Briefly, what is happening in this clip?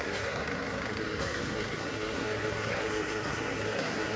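Small single-cylinder diesel engine on a mobile hollow-block making machine running steadily.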